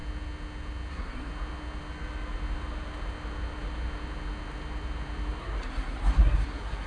Sanderstr., Neukölln, Berlin - noisy defective light
Berlin, Sanderstr. at night, noisy defective light over house entrance, steps, voices
Berlin, Germany